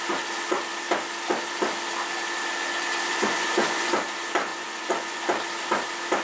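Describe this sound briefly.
Electric juicer running with a steady motor whine while carrots are pushed into it.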